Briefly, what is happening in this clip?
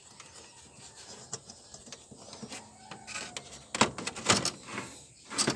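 Plastic front grille clips of a Nissan Navara being pushed and worked loose by hand: scattered plastic clicks and knocks.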